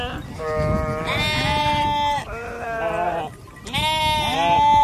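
Several sheep bleating, calls about a second long each, some overlapping at different pitches, with a short lull about three and a half seconds in and the loudest bleat near the end.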